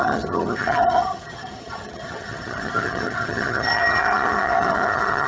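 A television playing in the room: programme dialogue that sounds thin and muffled, with a louder passage about three and a half seconds in.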